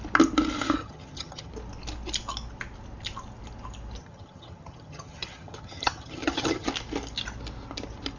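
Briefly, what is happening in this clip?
Close-up sipping of bubble milk tea through a wide straw: short slurps as tapioca pearls are drawn up, with chewing between.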